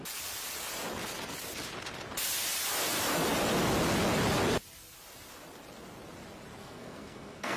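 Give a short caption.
RGM-84 Harpoon Block 1C anti-ship missile launching from a deck canister launcher, its solid-fuel rocket booster firing with a loud rushing noise.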